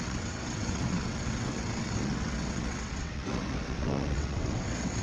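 Stadler FLIRT3 electric multiple unit moving slowly into the stabling tracks: a steady running hum and rumble, with a couple of faint short sweeps about three and a half and four seconds in.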